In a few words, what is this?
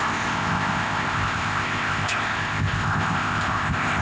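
ambient noise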